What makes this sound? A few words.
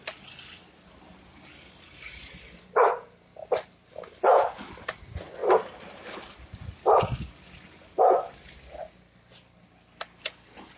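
dog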